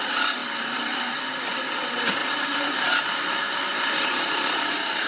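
Steady rubbing and scraping of a tool on wood, with two short sharp clicks, about half a second and about three seconds in.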